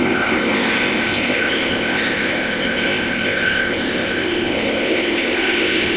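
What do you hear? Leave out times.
Steady mechanical hum of a motor or fan running.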